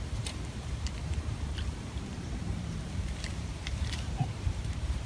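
Hands working a folding net fish trap in shallow pond water: a few faint, scattered clicks and small splashes over a low, steady rumble.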